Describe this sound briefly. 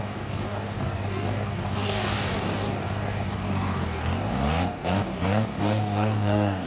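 Diesel pulling pickups running hard.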